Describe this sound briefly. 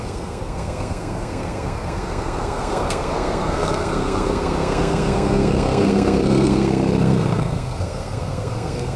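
Roadside motor traffic.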